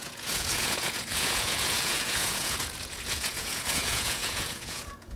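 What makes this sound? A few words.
plastic bag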